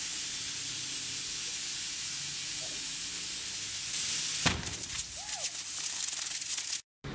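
Truck inner tube filling with a steady hiss of air until it bursts with a single loud bang about four and a half seconds in, followed by uneven noise as the rubber tears apart.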